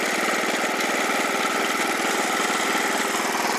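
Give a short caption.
Wheel Horse 701 garden tractor's low-hours, freshly fitted Kohler K181 single-cylinder engine running while the tractor is ridden.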